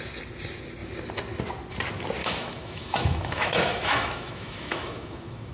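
A few light clicks and knocks of hand tools and brake parts being handled, bunched from about two to three and a half seconds in.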